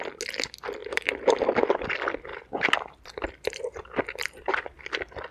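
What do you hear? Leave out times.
Close-miked eating: a person chewing and slurping thick black bean noodles, with wet mouth sounds and crunching bites.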